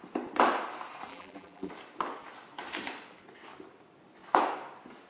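Snap-on plastic bucket lid being pried off by hand, its rim popping loose from the bucket in a series of sharp snaps, about one a second.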